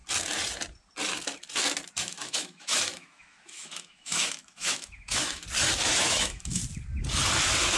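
Washed sapphire gravel swept by hand across a metal sorting table: a run of short scrapes and rattles of small stones on the metal, then a longer, louder continuous scrape over the last few seconds.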